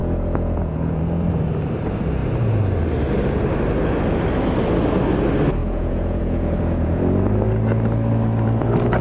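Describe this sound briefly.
Engine of the moving vehicle carrying the microphone, its pitch rising and falling several times as it speeds up and slows in traffic, over a steady rush of road noise.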